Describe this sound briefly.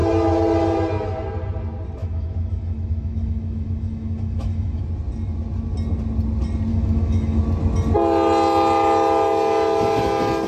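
A CSX freight diesel locomotive's air horn sounds the grade-crossing signal: long, long, short, long. The low engine rumble runs under the first two blasts.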